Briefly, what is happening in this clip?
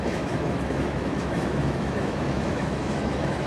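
Loaded freight train of covered hoppers and tank cars rolling past close by. The steady, loud rumble of the cars carries the clickety-clack of their wheels over the rail joints.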